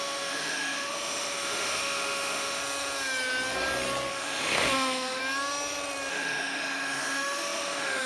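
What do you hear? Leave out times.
T-Rex 600N nitro RC helicopter's Redline .53 two-stroke glow engine, fitted with a Redline Hi Flow tuned pipe, running in flight as one steady high whine with its rotor.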